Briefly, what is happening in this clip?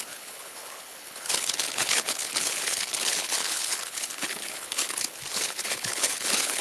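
Plastic salad bag crinkling as a hand rummages in it and pulls out leaves.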